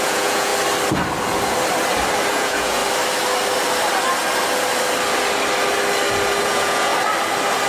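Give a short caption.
Large forging press and shop machinery running with a steady whirring drone and a constant hum, while the press forms a red-hot steel plate into a dished head.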